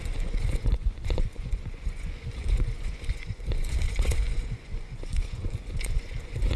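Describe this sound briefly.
Mountain bike rolling fast downhill on a dirt and gravel trail: wind rushing over the camera microphone and tyres rumbling over the ground, with occasional sharp knocks and rattles as the bike hits bumps.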